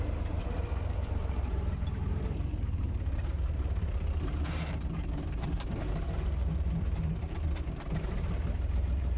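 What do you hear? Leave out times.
UTB 445 tractor's diesel engine running, heard from inside the cab.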